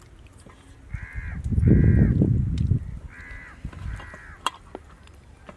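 A crow cawing four times, in two pairs about two seconds apart, with a low rumble under the second caw.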